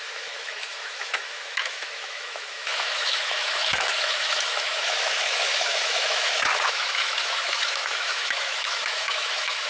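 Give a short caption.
Steady rush of a woodland stream, with sharp wooden knocks over it: two heavier ones.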